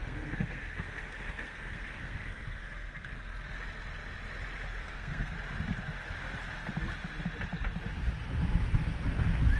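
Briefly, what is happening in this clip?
Motorboat under way at speed: a Suzuki 200 outboard running under a steady rush of water and wind.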